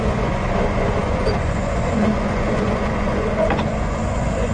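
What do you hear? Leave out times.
Backhoe loader's diesel engine running steadily as it digs soil with its rear hydraulic arm and bucket.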